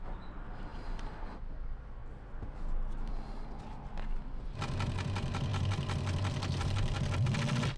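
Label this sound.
sewing machine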